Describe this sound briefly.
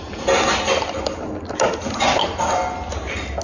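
A glass hot-sauce bottle and a metal spoon handled on a marble countertop: several sharp knocks and clinks.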